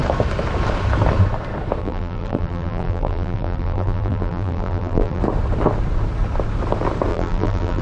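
Toyota Tacoma pickup rolling down a rocky gravel road: a steady low rumble with the tyres crunching over loose stones, many small clicks and pops scattered throughout.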